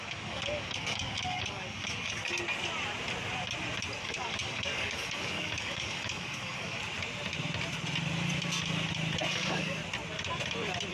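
Long kitchen knife chopping a tomato on a stall counter: runs of quick, sharp knocks of the blade striking the board. Background chatter, and a low hum swells up about two-thirds of the way through.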